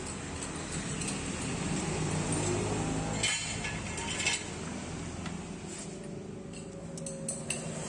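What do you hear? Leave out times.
Metal clinks and clicks of hand tools being handled in a car's engine bay during spark-plug fitting.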